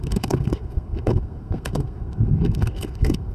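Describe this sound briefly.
Typing on a computer keyboard.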